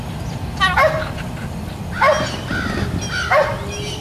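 Dog barking three times, evenly spaced a little over a second apart.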